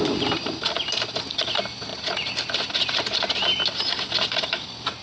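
A run of light, irregular clicks, taps and scratches from small parts of a Stihl BG 86 leaf blower being handled and fitted by hand. The sounds thin out near the end.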